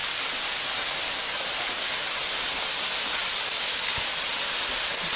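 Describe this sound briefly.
Waterfall: a thin cascade falling down a rock face into a shallow pool, making a steady, even hiss.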